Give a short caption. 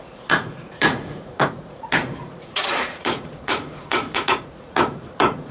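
Hand hammer forging a hot railroad-spike steel blade on an anvil.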